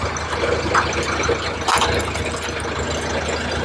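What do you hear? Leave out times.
A car tyre rolling slowly over plastic toys.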